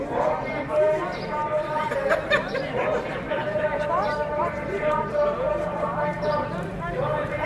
Record by : Alexandros Hadjitimotheou